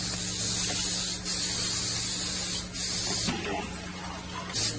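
Spray adhesive hissing from a sprayer in three long bursts of a second or so each, then two short bursts near the end, as glue is sprayed on before the pool table cloth is laid down.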